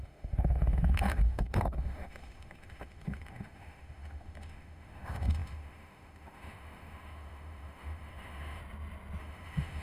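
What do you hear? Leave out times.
Water churning and gurgling around a capsized kayak, heard muffled through a deck-mounted camera that is underwater.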